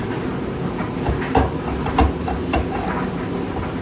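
Small serrated pumpkin-carving saw working into a raw turnip: faint, irregular clicks and scrapes, the sharpest about one and a half seconds in.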